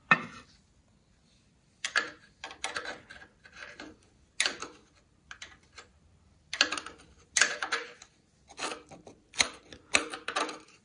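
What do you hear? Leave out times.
Flat-blade screwdriver scraping and picking old oil sludge out of the rocker-arm area of a VW Beetle's air-cooled engine cylinder head, metal scraping on metal in irregular bursts of clicks and scrapes with short pauses between. The sludge has built up from the engine sitting for about 40 years.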